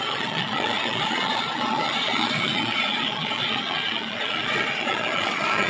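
Belt-driven flour mill running: an induction motor turns a line shaft whose flat belt and pulleys drive the grinder, making a steady mechanical noise.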